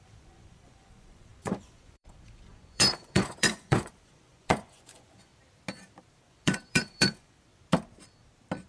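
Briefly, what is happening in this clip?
Metal cleaver chopping lemongrass and a fresh root on a thick wooden chopping board: sharp chops in quick runs of several strokes, some with a brief metallic ring, with pauses between the runs.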